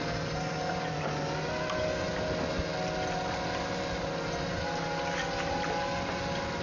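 Quadcopter's electric motors and propellers whirring, picked up by the camera mounted on the drone: several steady tones that shift slightly up and down in pitch as the motors adjust speed, with a few faint ticks.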